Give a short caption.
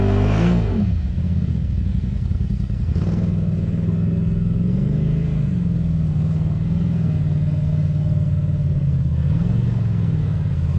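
Side-by-side UTV engine running under way.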